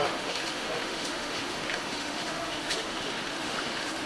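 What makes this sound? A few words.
ambience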